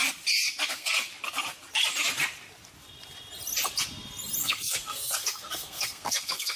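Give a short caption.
Monkeys giving a rapid series of short, sharp, high-pitched calls.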